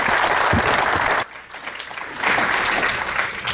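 Audience applauding. The clapping eases off about one and a half seconds in, swells again, then fades out near the end.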